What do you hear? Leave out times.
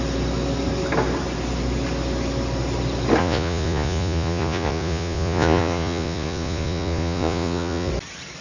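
Outdoor background noise.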